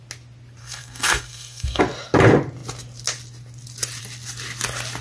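Yellow paper mailer envelope being handled and torn open: a few short paper rustles and rips, the loudest about two seconds in.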